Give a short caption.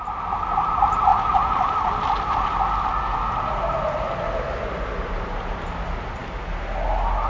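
Ambulance siren.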